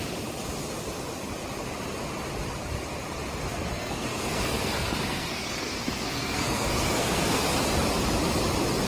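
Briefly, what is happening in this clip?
Ocean surf breaking and washing up the sand, swelling and fading with each wave.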